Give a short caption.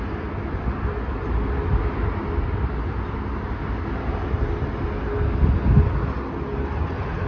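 Wind buffeting the microphone over a steady low rush of city traffic.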